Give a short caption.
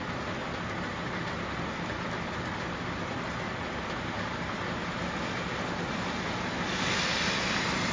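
A municipal utility vehicle's engine running steadily.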